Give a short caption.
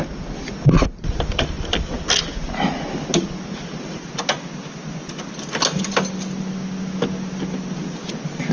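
Hands working on plastic dash trim and wiring connectors, making clicks, knocks and rustling.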